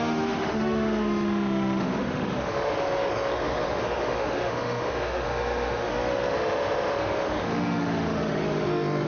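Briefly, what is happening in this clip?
Motorcycle engine running hard on a race circuit, its pitch climbing steadily through the revs and dropping suddenly at each gear change.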